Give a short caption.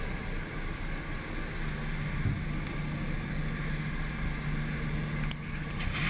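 Glass-bottom tour boat's engine running steadily, heard from inside the hull below the waterline as a constant low hum under a noisy drone.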